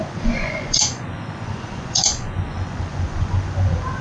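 Two sharp computer mouse-button clicks about a second apart, each a quick press-and-release double tick, over faint room hiss.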